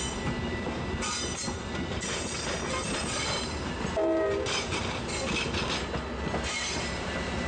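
Metra bilevel gallery commuter cars rolling past at close range: a steady rumble of wheels on rail with clicking over the joints and repeated high-pitched wheel squeals. A short pitched note stands out about three and a half seconds in, the loudest moment.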